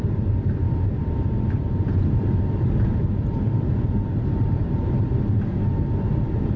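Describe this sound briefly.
Cabin noise of a Boeing 777-300ER climbing out after takeoff: a steady loud rumble of its GE90 engines and the airflow.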